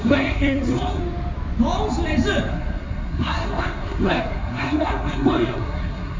Zhongshan Park, 宜蘭市神農里 - Walking around in the park
Walking around in the park, Traffic Sound
Sony PCM D50+ Soundman OKM II